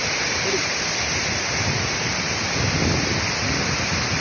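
Steady roar of a large waterfall's rushing water, with gusts of wind buffeting the microphone.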